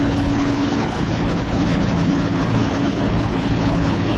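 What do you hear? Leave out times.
Engines of trucks and cars idling in stationary traffic, heard from close beside the queued vehicles.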